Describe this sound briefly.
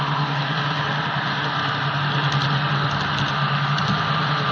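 Hornby OO-gauge model train running along the layout track.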